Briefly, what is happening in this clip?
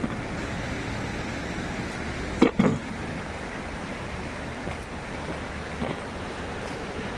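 Steady rush of the Swat River running over its stony bed.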